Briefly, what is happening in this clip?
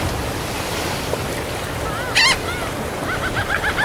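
Gentle ocean waves breaking and washing up a sandy beach.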